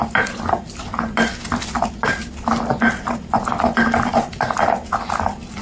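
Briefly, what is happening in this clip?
Scattered knocks and clinks of ingredients and a plate against a stone molcajete.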